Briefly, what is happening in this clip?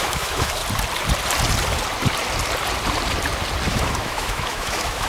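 Wind buffeting the microphone in uneven low thumps over the wash of small sea waves lapping and splashing against rocks.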